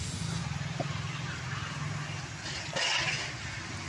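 A steady low rumble, with a faint click about a second in and a short rushing noise about three seconds in.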